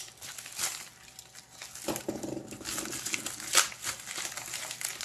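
Crinkling and rustling of a white padded bubble mailer being handled and opened by hand, with scattered sharp crackles and a denser spell of rustling about two seconds in.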